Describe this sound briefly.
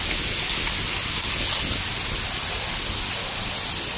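Cicadas shrilling in a steady high-pitched drone, with scattered light clicks and knocks.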